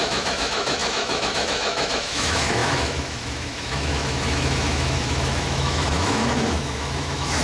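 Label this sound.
car engine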